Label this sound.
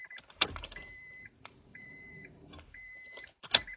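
car chime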